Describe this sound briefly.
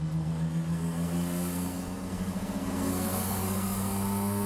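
Race car engine heard from inside the cabin at racing speed, its pitch climbing as it pulls and dropping at each gear change.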